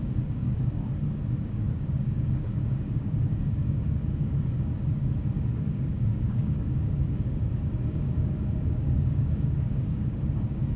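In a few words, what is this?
train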